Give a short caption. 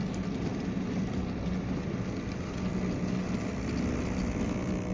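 00 gauge model goods train running along the track: a steady electric motor hum with faint clicking of wheels over the rails.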